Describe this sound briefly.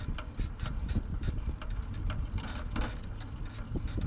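Wind buffeting the microphone over the rumble of a bicycle-towed pet trailer rolling on asphalt, with frequent small rattles and knocks from the trailer and bike over bumps in the path.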